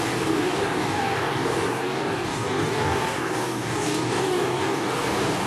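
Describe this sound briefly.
A pack of dirt-track modified race cars' V8 engines running at race speed together. Their pitches rise and fall as the cars go through the turns.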